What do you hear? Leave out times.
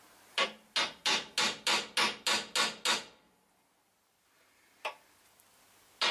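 Hammer tapping a centre punch to peen over an edge on a metal drill cowling clamped in a vise.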